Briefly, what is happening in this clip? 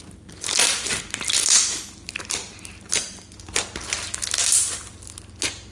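Glossy slime with small beads mixed in being squeezed and kneaded by hand, giving irregular sticky crackles and pops of trapped air. The pops come in loud clusters with quieter stretches between.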